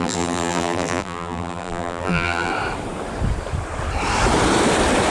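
Small waves breaking and washing up on a sandy shore, with wind buffeting the microphone; the surf wash swells up over the last second or so. A brief high-pitched call sounds about two seconds in.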